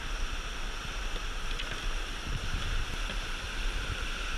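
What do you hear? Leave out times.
Whitewater river rapids rushing, a steady hiss.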